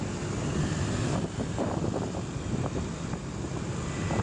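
Wind buffeting the microphone of a camera riding along a road, over the steady rumble of engines and tyres in traffic.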